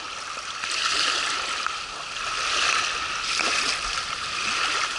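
Small wind-driven waves lapping on a gravel shore, washing in and out in swells every second or two, with a few faint clicks.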